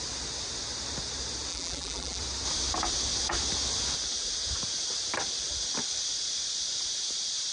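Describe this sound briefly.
Steady high-pitched drone of a summer insect chorus, its level shifting a few times. Scattered sharp clicks and knocks sound over it.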